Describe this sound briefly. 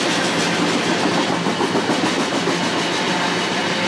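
Freight cars of a manifest train rolling past close by: a steady, loud rolling noise of steel wheels on rail, with wheels clacking over the rail joints.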